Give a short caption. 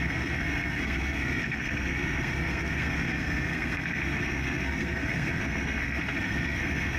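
Factory stock dirt-track race car's engine running hard and steady at racing speed, heard on board the car, with no let-up in the sound.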